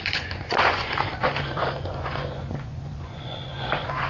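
Footsteps on gravel, a few irregular steps in the first half that die away about halfway through.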